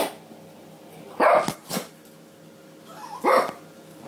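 Small dog barking at a sweeping brush, five or so sharp barks with the loudest about one and a half and three and a half seconds in.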